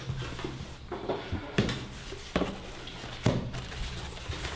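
Cardboard box being torn open by hand: flaps and packing tape ripping and rustling, with a few sharp cracks of cardboard.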